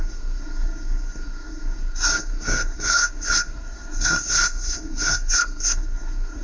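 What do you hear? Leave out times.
Bod Man Body Heat aerosol body spray being sprayed into a bottle.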